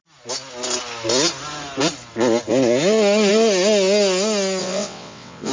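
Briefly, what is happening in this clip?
A 2001 Honda CR80's 80cc two-stroke single-cylinder engine being ridden hard, its pitch rising and falling again and again as the throttle is opened and shut through the gears.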